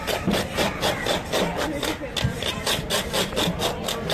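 A knife scraping rapidly over the skin and scales of a large wavy-lined grouper, in quick even rasping strokes about three or four a second.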